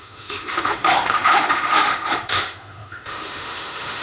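Metal spatula scraping and stirring thick tomato-onion masala as it fries in a metal kadhai, with a sharp clink of the spatula against the pan about two and a half seconds in.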